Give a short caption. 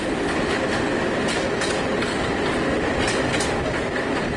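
Heritage train coaches running along the line, heard from an open carriage window.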